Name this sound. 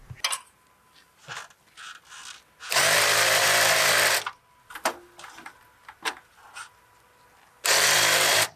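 power drill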